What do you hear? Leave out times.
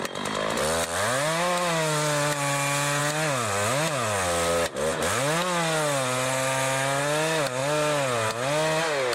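Two-stroke chainsaw with a long bar sawing through a large tree trunk as part of felling it. Its engine pitch rises and falls again and again as the chain bites into the wood and frees up.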